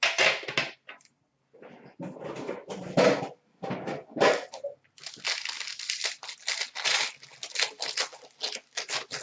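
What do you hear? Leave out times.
An Upper Deck Premier hockey card box and pack being torn open by hand, with cardboard and wrapper tearing and crinkling in irregular, uneven rips and the cards handled between them.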